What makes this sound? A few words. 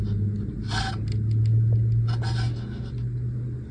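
scraping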